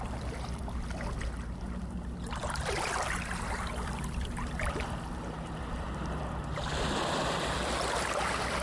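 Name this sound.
waves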